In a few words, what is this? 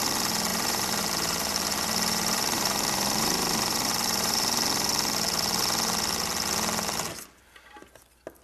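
sewing machine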